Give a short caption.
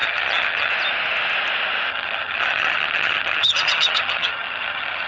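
Bald eagle call.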